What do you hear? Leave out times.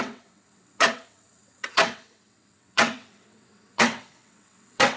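Bamboo being split lengthwise.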